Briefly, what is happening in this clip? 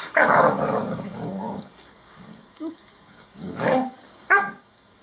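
Black Lab puppy barking and growling in frustration at a small dog that will not give up its chew.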